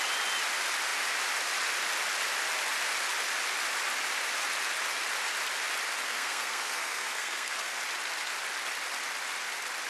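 A large concert audience applauding steadily, the clapping slowly fading toward the end.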